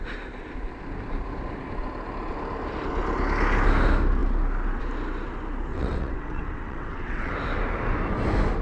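Cars passing close by on the road, one swelling and fading about three and a half seconds in and another near the end, over a steady low rumble of wind on the microphone.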